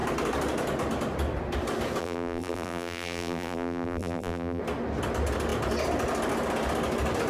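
Steady, rapid mechanical clicking and rattling from a small wheeled toy's plastic wheels or gear mechanism rolling along carpet.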